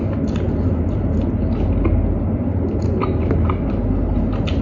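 Close-up chewing of crispy spicy fried chicken: scattered soft crunches and wet mouth clicks over a steady low hum.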